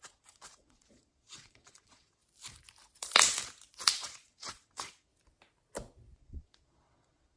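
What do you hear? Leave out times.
Glossy glitter slime being squeezed and stretched by hand through clear plastic containers: irregular sticky crackling and popping.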